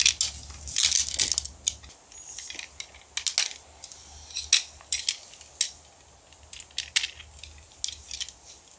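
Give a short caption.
Scattered small clicks, taps and rustles of things being handled.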